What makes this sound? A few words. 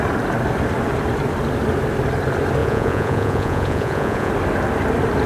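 diesel locomotive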